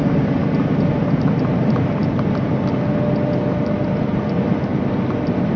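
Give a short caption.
Vehicle's engine and tyres running at a steady cruising speed through a road tunnel, heard from inside the cab: an even low drone with a few held engine tones.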